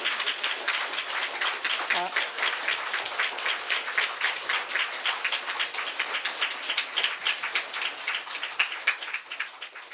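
Audience applauding, many people clapping densely and steadily; the applause fades out at the very end. A brief voice sounds about two seconds in.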